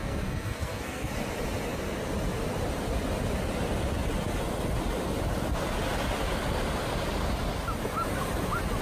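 Ocean surf breaking and washing up a sandy beach, with wind rumbling on the microphone. A few short high-pitched cries come near the end.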